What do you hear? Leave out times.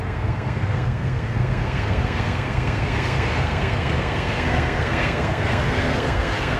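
Steady low rumble of a passing train.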